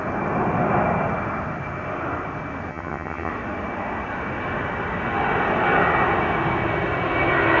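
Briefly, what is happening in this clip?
The twin Pratt & Whitney PW4000 turbofans of a Korean Air Airbus A330-300 at takeoff power as it climbs out overhead.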